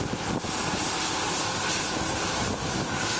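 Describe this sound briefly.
Bombardier Global Express business jet's rear-mounted Rolls-Royce BR710 turbofans running steadily with the aircraft standing still: a loud, even rush of jet noise with a faint whine on top.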